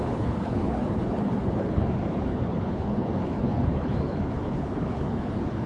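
Steady outdoor background noise, an even low rumbling hiss with no distinct events, and a faint short high chirp about three and a half seconds in.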